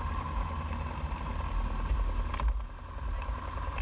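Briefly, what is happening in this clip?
Honda CBR600RR's inline-four engine starting up and running steadily at idle, heard close up through an on-bike camera.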